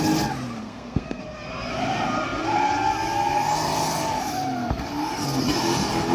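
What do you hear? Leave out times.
A drift car spinning its rear tyres through smoky donuts, with tyres screeching and the engine revving up and down over and over as the throttle is worked.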